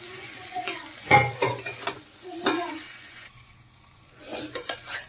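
Metal spatula stirring boiled new potatoes and eggs through thick spice paste in a metal kadai: scraping and clinking against the pan over light sizzling as they are sautéed in the masala. There is a short lull a little past halfway.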